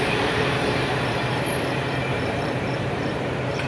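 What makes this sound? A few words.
train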